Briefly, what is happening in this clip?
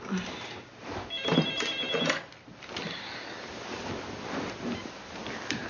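Telephone ringing in a quiet room.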